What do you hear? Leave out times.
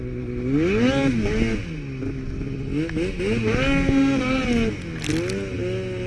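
Snowmobile engine running while riding through deep snow, revving up and down again and again.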